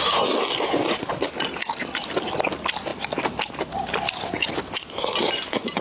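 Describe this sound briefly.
People eating braised lamb intestines from bowls with chopsticks.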